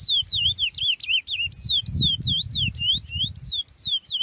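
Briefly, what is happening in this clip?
Curió (chestnut-bellied seed finch) singing a fast series of slurred, whistled notes in two long bouts.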